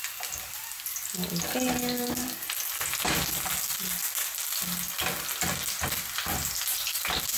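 Corn tortillas sizzling as they fry in pork lard in a skillet, a steady hiss with crackles, while metal tongs click against the pan as the tortillas are turned. The two sharpest clicks come about three and four seconds in.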